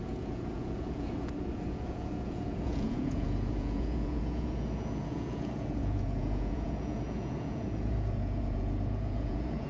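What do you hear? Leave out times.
City bus's rear-mounted engine, heard from the seats right beside it, running steadily as the bus drives along. Its pitch shifts several times with changes in speed and load, with a faint high whine above it.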